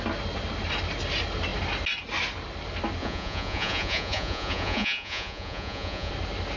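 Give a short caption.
Coal being shovelled into a steam locomotive's firebox.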